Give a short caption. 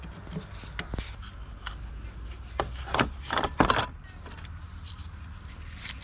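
Hand tools scraping and clinking on metal in irregular strokes.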